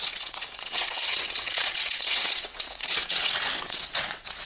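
Small clear plastic bag crinkling in quick, irregular crackles as it is handled and pulled open by hand.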